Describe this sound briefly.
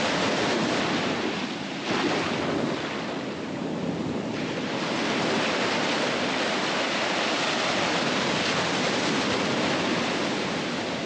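Ocean surf breaking and washing up a sandy beach in foam, its rush swelling and ebbing as each wave comes in.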